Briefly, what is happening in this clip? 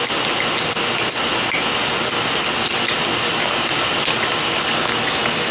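Siamese cat licking a soft paste treat from a squeeze tube: a run of faint, irregular wet tongue clicks and mouth smacks over a steady hiss.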